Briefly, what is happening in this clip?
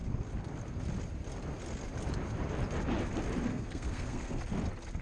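Wind buffeting a helmet-mounted camera as a mountain bike descends a rough dirt trail, with the bike's tyres and frame rattling and knocking over the bumps.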